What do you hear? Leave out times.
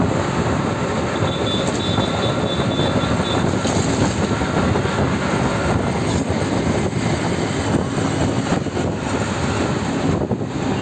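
Moving auto-rickshaw's small engine running steadily, with road noise, heard from inside the open-sided cab.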